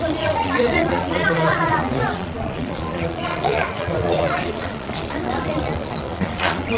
village close activity voices steps with soft distant traffic Uganda, Africa
steps, Africa, activity, village, close, voices, Uganda